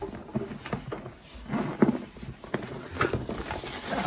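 Handling noise of a coated-canvas shoulder bag being turned over and opened: irregular taps and clicks, the loudest about two seconds in.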